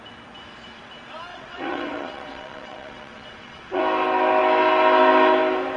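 A CSX diesel locomotive's air horn sounding a short blast, then a long, loud blast about two seconds later that fades away, the close of the long-long-short-long grade-crossing signal.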